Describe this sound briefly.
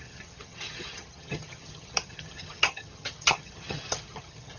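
A person chewing and biting into roast chicken at close range, with sharp wet clicks and crunches of skin and bone.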